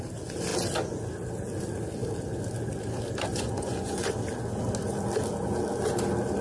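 1/10-scale RC4WD Marlin crawler pushing slowly through long grass and leaf litter: faint rustling and a handful of small, sharp crackles of twigs and dry leaves under the tyres, the loudest pair about half a second in, over a faint steady hum from the crawler's drivetrain.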